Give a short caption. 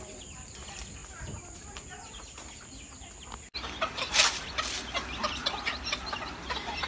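Free-range village chickens clucking.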